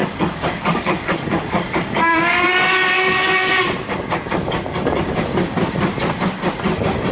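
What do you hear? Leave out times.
Steam locomotive working, with a fast, even beat and hiss throughout.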